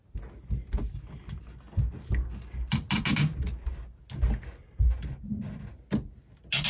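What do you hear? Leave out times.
Rubbing and scraping noises from hands working the wiring and hardware.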